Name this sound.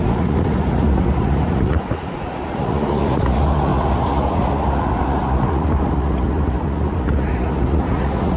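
truck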